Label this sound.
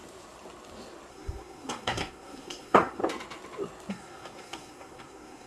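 spoons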